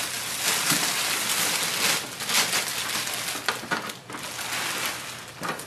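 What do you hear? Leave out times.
Polystyrene foam packing blocks squeaking and scraping as they are pulled off a laser printer, with a few sharp knocks as the foam is handled. Later, a large plastic bag crinkles and rustles as it is pulled off the printer.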